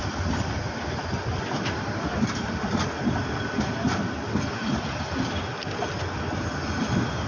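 Bangladesh Railway Intercity passenger coaches rolling past close by: a steady rush of wheel-on-rail noise with irregular sharp clicks and clatter from the wheels.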